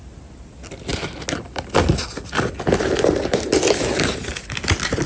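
Paper hang tags and a folded tag leaflet on a sneaker rustling and crinkling as they are handled: a run of irregular crackles and rustles that starts about half a second in.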